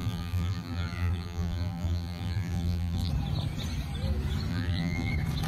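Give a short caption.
Outdoor ambience: a steady low rumble with faint bird chirps now and then.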